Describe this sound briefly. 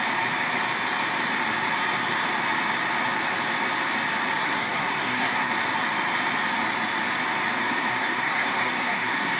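Electric food processor running steadily, its blade grinding thick falafel dough of soaked fava beans, chickpeas and herbs.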